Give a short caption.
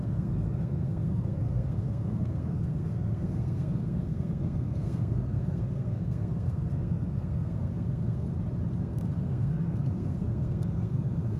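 Steady low rumble of an airliner cabin in flight: jet engine and airflow noise, with a few faint clicks.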